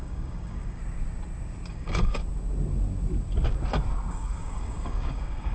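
Low steady rumble of a car sitting in traffic, heard from inside the cabin, with a few sharp clicks and knocks about one and a half and three and a half seconds in.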